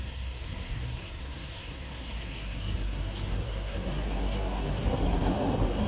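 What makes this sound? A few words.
vehicle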